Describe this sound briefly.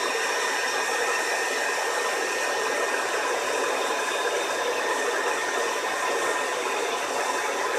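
Revlon hand-held hair dryer running steadily, its fan noise carrying a high, even whine while it blows into a plastic water bottle.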